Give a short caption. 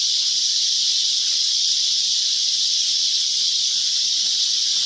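Steady, high-pitched insect chorus droning without a break.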